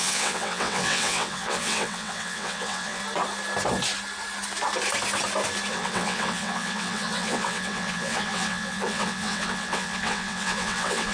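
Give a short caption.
Scattered clicks, taps and knocks of hands handling and wiping the plastic case of a Eumig R2000 film projector and fitting a film reel, over a steady low hum.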